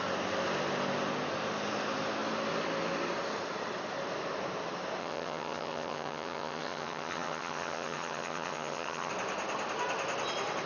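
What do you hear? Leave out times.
Fire truck's diesel engine running as the truck moves slowly along the street, heard from high above amid steady city traffic noise; the truck has a mechanical fault.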